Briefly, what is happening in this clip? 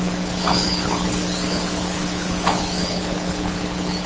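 Steady electrical hum.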